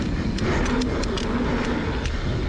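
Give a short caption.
Mountain bike rolling fast down a dirt flow trail: a steady rush of knobby tyres on packed dirt, with frequent rattles and clicks from the bike over bumps and jumps.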